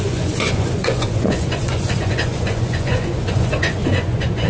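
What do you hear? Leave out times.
Metal palette knife working whipped cream over a sponge cake layer, with scraping and light ticking over a steady low hum.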